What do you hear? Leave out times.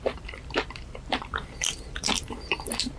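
Close-miked wet chewing of raw webfoot octopus: a steady stream of short, sharp, wet clicks and smacks from the mouth.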